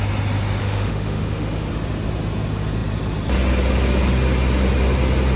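Cessna 152's four-cylinder Lycoming piston engine and propeller droning steadily inside the cabin, with air noise, on approach to land. The drone jumps abruptly in character a few times and is louder from about halfway.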